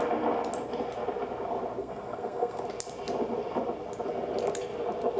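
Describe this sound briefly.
A film's soundtrack heard through a small CRT television's speaker.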